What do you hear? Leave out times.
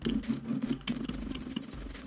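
Small hand brayer rolled back and forth through tacky green relief-printing ink on an inking slab, a steady fine crackle that pauses briefly as the stroke changes direction. It is spreading an even film of ink on the roller before the linocut block is inked.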